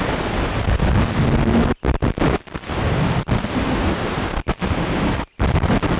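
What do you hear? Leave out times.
Harsh, loud rushing noise from an FPV racing quadcopter's onboard audio while it flies: motors, props and wind, cutting in and out in short dropouts.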